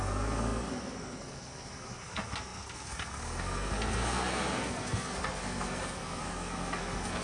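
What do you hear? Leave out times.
JCB backhoe loader's diesel engine working under load as the front bucket pushes earth and rock, its pitch rising and falling.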